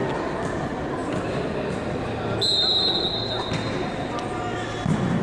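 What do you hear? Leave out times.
Indistinct voices of players and spectators echoing through a large indoor sports hall.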